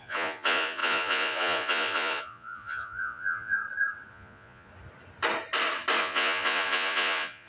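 Hammer striking metal at a Hero Passion Pro motorcycle engine during engine fitting. The blows come in two quick runs of about four a second, each lasting about two seconds with a pause of about three seconds between, and one last blow near the end.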